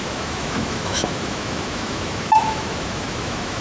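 HP LaserJet Pro MFP M283fdw touchscreen giving one short beep about two and a half seconds in as a key is tapped on its on-screen keyboard, with a faint tap about a second in.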